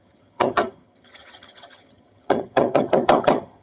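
Brass alcohol-stove burner, filled with methyl hydrate and lidded, shaken hard in a leak test: one sharp knock, then a quick run of about seven knocks as the metal burner strikes the wooden table, with the fuel sloshing inside.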